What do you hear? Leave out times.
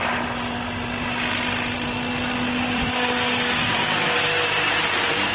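Align T-REX 800 radio-controlled helicopter flying: the whine and blade noise of its main and tail rotors rise and fall in pitch as it maneuvers.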